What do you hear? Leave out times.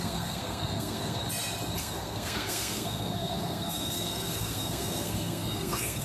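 Corrugated metal sprinkler hose manufacturing machine running: a loud, steady mechanical din with a high hiss that swells and fades.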